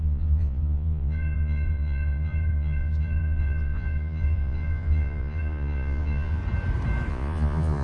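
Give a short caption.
Freight train rumbling as it moves off past the grade crossing, slowly fading.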